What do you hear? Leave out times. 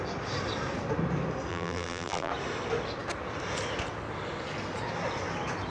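Low, steady background noise with a few soft clicks and knocks from a hand-held phone being moved about.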